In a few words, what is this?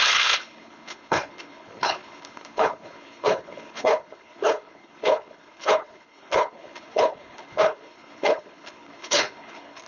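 mallet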